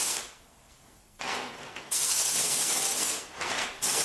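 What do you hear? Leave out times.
Compressed-air paint spray gun spraying primer.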